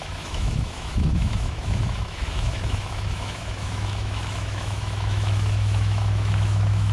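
Mountain bike rolling down a dirt trail, heard from a handlebar-mounted camera: a few low knocks from the bike over bumps in the first two seconds, then a steady low wind rumble on the microphone that grows louder about halfway through.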